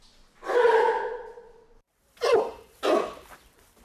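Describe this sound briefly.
Sea lions barking in a pool.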